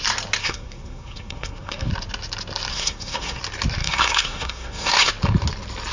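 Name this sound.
baking paper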